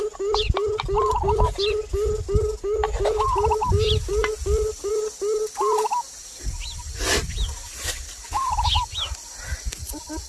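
Birds calling: one repeats a short hooting note about three times a second for the first six seconds, while others warble and chirp over it. Dull low knocks, fitting a wooden pestle working in a clay mortar, run underneath.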